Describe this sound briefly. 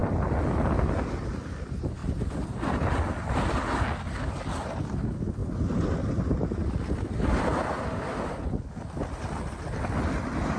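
Wind buffeting the microphone of a camera moving down a ski run.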